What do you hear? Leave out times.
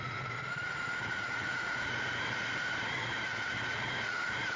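Competition pulling tractor's big engine idling with a deep, steady drone.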